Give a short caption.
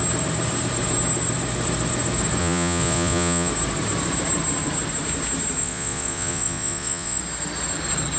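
SCMI Sandya 10 wide belt sander running, a loud steady machine noise with a high-pitched whine.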